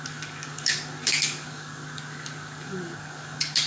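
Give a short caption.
Stainless steel garlic press being squeezed and handled.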